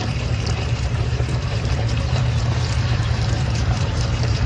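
Blue windshield washer fluid poured in a steady stream from a plastic bucket into a car's washer reservoir filler, over a constant low hum.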